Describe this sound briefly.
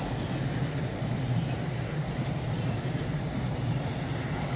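Slovenian Railways freight train of hopper wagons rolling close past, hauled by an electric locomotive: a steady rumble and rattle of wagon wheels on the rails that swells as the train arrives, with an occasional clank.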